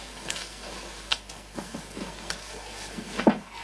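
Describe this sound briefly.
Fabric rustling as a heavy garment is handled, with scattered light knocks and creaks.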